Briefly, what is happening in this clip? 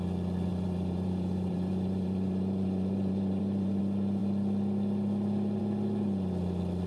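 1992 Jeep Cherokee XJ's 4.0-litre inline six with a 2.5-inch straight pipe from the catalytic converter back, heard from inside the cab with the front windows down: idling.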